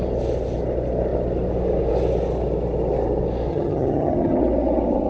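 Military helicopter in flight, a steady drone with a low hum underneath.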